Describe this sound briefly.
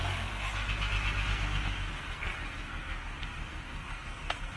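Diesel engine of a Mitsubishi Fuso tow truck idling with a steady low throb.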